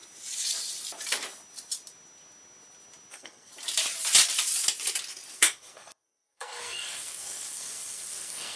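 A wooden board being handled at a miter saw: a tape measure drawn along it and the wood sliding, rubbing and knocking on the saw table, with a few sharp knocks. After a brief dropout, a steady hiss follows for the last few seconds.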